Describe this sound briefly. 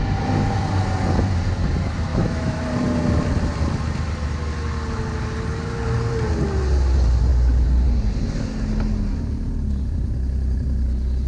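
Ski-Doo Skandic SWT 900 ACE snowmobile's three-cylinder four-stroke engine running while under way, heard from the rider's seat.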